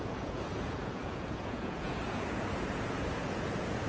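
A river in flood, swollen and fast, rushing through the arches of a stone bridge: a steady, even noise of churning water with no break or change.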